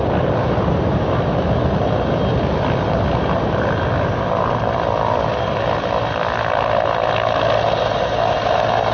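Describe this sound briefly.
Turbine police helicopter hovering low a few metres off the ground.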